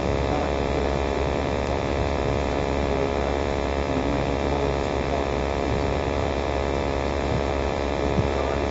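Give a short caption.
Steady electrical mains hum from the sound system, under faint, indistinct distant speech.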